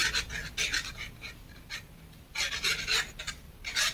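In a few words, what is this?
glue applicator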